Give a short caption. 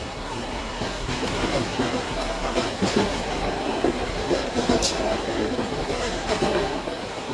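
Passenger train running, heard from inside a carriage: a steady rumble with wheels clattering over rail joints and an occasional sharper clank.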